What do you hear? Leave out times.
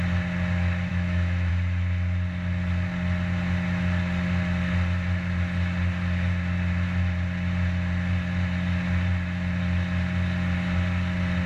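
Boat motor running steadily while the boat travels: a constant low drone with a few steady higher tones and a hiss over it.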